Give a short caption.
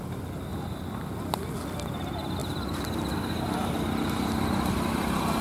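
Outdoor ambience.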